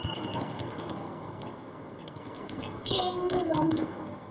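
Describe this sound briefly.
Typing on a computer keyboard: runs of quick keystroke clicks, with short pauses between them, as text is deleted and retyped.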